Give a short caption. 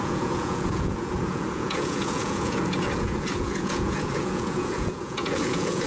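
Chicken and chopped vegetables frying in a steel paella pan over a gas grill, a steady buzzing sizzle, while a wooden spoon scrapes and clicks against the pan.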